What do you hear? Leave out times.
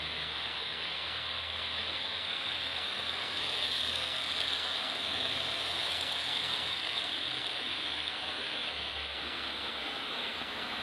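JR Kyushu KiHa 185 series two-car diesel railcar passing along a station platform.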